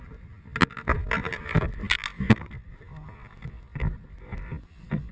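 Irregular knocks, scrapes and rustling right at the camera as it is moved about in the snow. A cluster of sharp knocks comes between about a half and two and a half seconds in, and a few more come near the end.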